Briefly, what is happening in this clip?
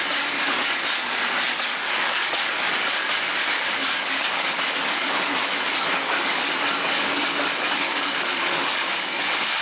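Freight train of covered hopper wagons rolling past close by, with a steady clickety-clack of wheels over rail joints throughout.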